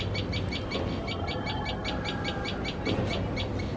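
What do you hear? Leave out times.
Common tailorbird calling.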